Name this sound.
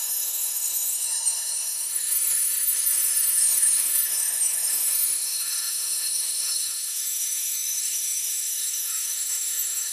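power tools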